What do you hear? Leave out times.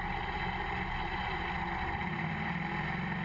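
Race car engine heard from inside the cockpit, loud and steady.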